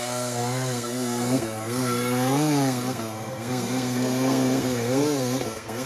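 Off-road dirt bike engine revving up and down under throttle while climbing a steep dirt hill, its pitch rising and falling every second or so. It cuts off suddenly near the end.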